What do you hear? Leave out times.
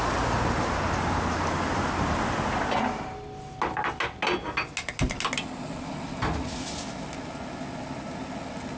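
Street-food stall cooking sounds.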